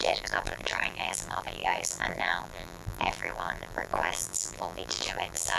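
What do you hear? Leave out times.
A woman whispering close into a microphone in soft, breathy phrases, with short sharp clicks between the words.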